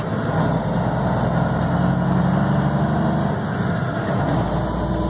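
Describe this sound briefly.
Heavy vehicle's engine running while driving at road speed, heard from inside the cab. The engine note shifts a few times.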